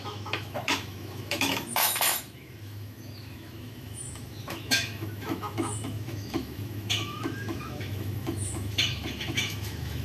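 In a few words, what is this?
socket wrench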